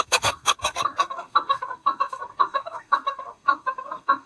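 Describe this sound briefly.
Partridge calling.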